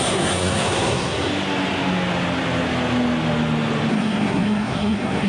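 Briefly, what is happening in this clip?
Nissan Skyline R33 GT-R's RB26 straight-six running on a chassis dyno.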